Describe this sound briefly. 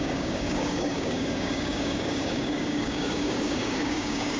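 Norfolk Southern double-stack intermodal freight train rolling past close by: a steady, loud rumble of steel wheels on rail, with faint high wheel squeals now and then.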